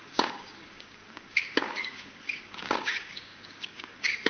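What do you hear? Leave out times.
Tennis ball being struck by rackets and bouncing on a hard court during a long rally.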